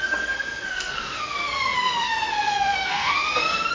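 Emergency-vehicle siren wailing: its pitch edges up, slides slowly down from about a second in, then climbs back up near the end.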